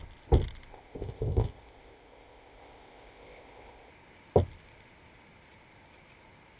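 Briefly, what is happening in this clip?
Knocks and bumps on the kayak and its gear close to the microphone.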